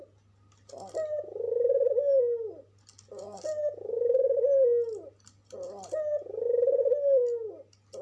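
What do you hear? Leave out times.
White (albino) Barbary dove cooing.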